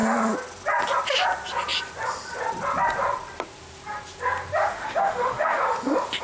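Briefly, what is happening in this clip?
Rough collie puppy making short, repeated vocal sounds in quick runs while it plays with plush toys.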